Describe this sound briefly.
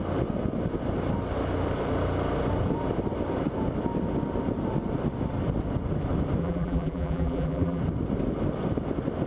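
Boat's Mud Buddy surface-drive mud motor running hard at speed, heard close up, with a loud hiss of spray from the prop's rooster tail over a steady engine drone.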